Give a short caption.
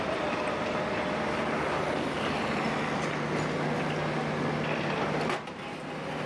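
Cat 352F hydraulic excavator's 15.2-litre Cat C15 ACERT six-cylinder diesel running steadily under load as it digs and swings rubble into tipper trucks.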